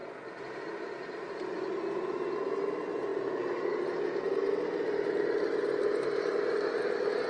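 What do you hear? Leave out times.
Radio-controlled scale model of a Bergepanzer Büffel recovery tank running steadily as it drives over sand towing a tank hull: an engine-like hum with a whir.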